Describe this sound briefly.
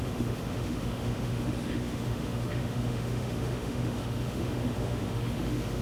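Aquarium filter water trickling and pouring steadily over a low, steady hum.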